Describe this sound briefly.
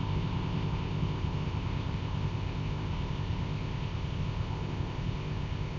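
Helicopter in flight: the steady, loud drone of engine and rotors, a strong low hum with a fainter steady whine above it, unchanging throughout.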